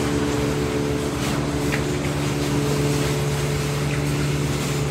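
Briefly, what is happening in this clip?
A motor running steadily, its hum holding several unchanging pitches, with a few faint clicks scattered through.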